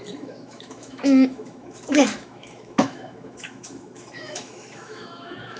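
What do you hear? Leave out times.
A person chewing a gummy candy close to the microphone: soft wet mouth clicks and smacks with a couple of sharper clicks.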